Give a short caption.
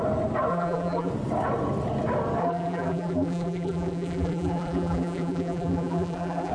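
Steady rumble of a moving vehicle heard from inside its cabin.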